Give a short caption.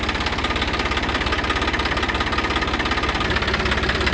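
Tractor diesel engine idling steadily.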